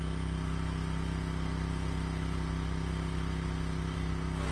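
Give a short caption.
Gasoline pressure washer engine running steadily.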